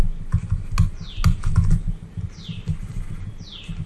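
Stylus tapping and scratching on a tablet screen during handwriting, a quick run of irregular clicks, with three short, high, falling whistles among them.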